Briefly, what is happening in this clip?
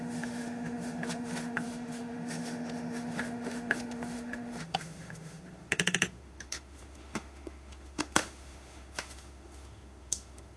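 Kitchen utensils clinking and scraping against dishes over a steady hum.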